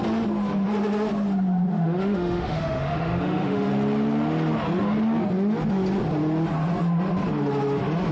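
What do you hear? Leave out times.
Drift car engine, heard from inside the cabin, revving up and down over and over through a tandem drift, with tyre squeal.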